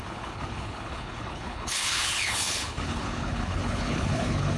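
DINA CATOSA Sansón bus with its engine running, a rear engine that its owner's admirer takes for a Mercedes. About two seconds in, a sharp air-brake hiss lasts under a second, and after it the engine grows louder over the last two seconds.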